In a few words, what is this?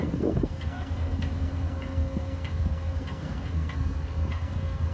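ship breaking ice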